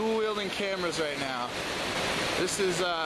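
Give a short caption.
Waterfall rushing below as a loud, steady hiss, with a man's voice talking over it in two stretches.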